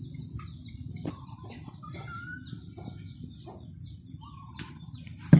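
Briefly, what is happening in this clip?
Birds chirping: rapid, repeated high chirps throughout, with other bird calls now and then, over a steady high whine and a low hum.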